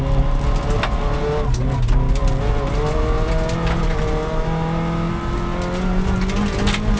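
VW Golf GTI Mk3 rally car's engine, heard from inside the cabin, driven hard on a gravel stage: the revs rise and fall with gear changes, with a long climb through the middle and a drop near the end. Sharp clicks and knocks from the rough road come through over the engine.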